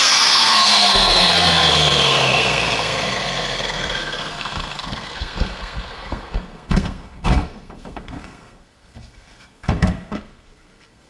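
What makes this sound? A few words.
angle grinder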